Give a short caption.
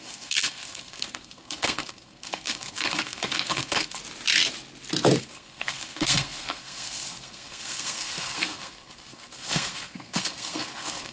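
Packaging being unwrapped by hand: tape tearing off bubble wrap, and the plastic crinkling and crackling in a long run of sharp crackles.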